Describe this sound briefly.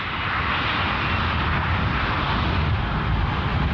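Boeing C-17 Globemaster III's four turbofan engines running loud as the jet lands on a dirt strip: a steady jet rumble with a faint high whine.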